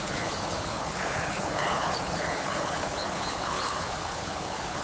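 Steady outdoor background noise with a few short, faint bird calls scattered through it.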